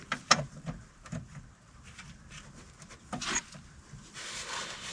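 A few sharp clicks and light rubbing from plastic parts being handled and fitted into place in a car's headlight housing, with a louder cluster of clicks about three and a half seconds in.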